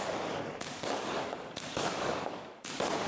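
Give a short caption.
Multi-shot aerial fireworks cake firing. There is a sudden rush of noise at ignition that fades.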